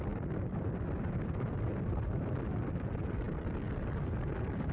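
Steady low rumble of trucks driving on a highway, heard from a moving truck: engine, tyre and wind noise with no single event standing out.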